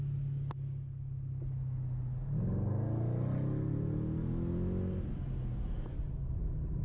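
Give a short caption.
Mercedes E550 coupé's V8 heard from inside the cabin, cruising with a steady low drone.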